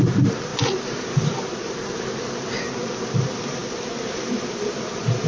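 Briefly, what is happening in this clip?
Honey bees buzzing around an open hive, swelling and fading unevenly as bees fly close.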